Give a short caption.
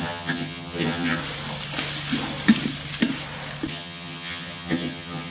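Fried rice sizzling in a metal wok as a spatula stirs and tosses it, with frequent short scrapes and knocks of the spatula against the pan over a steady frying hiss.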